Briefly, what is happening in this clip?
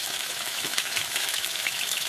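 Starch-coated fluke pieces shallow-frying in hot oil in a frying pan, a steady sizzle with scattered small crackles as the fish is crisped over medium-high heat.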